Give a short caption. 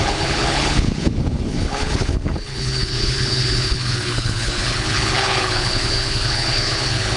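Multirotor drone's electric motors and propellers whining steadily, heard from the drone itself, the pitch wavering as it flies.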